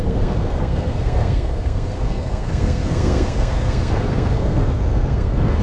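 Steady low rumble of wind buffeting the microphone while riding an electric skateboard, with a jacket flapping in the wind and the rubber wheels rolling over rough asphalt.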